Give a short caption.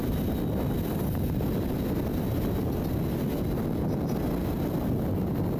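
Wind buffeting the microphone on a moving motorcycle, a steady rushing noise with the motorcycle's running and road noise underneath.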